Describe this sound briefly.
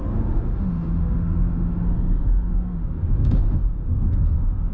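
Car driving noise: a steady low road and tyre rumble.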